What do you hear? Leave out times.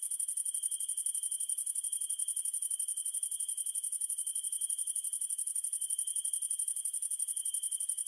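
Summer night insect chorus of crickets trilling without a break: one very high, steady trill over a lower one that swells and fades slightly.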